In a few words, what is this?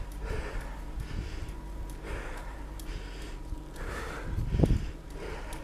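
breathing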